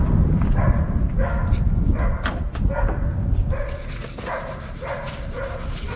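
A dog barking over and over at an even pace, a bit more than one bark a second, with a low rumble under the first half.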